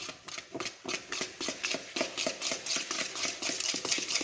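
A metal utensil beating desiccated coconut into an egg, sugar and oil batter in a plastic bowl: rapid, even scraping and tapping strokes, several a second.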